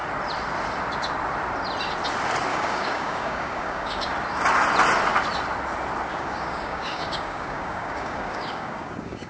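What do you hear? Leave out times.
Eurasian tree sparrows chirping.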